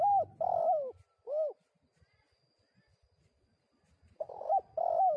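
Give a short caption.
Spotted dove cooing in short phrases.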